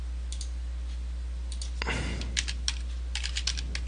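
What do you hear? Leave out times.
Typing on a computer keyboard.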